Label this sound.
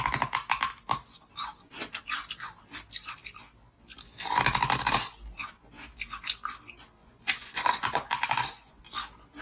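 ice eating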